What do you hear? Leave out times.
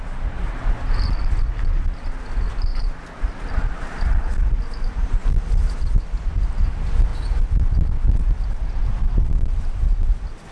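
Wind buffeting the camera's microphone: a loud, gusty low rumble.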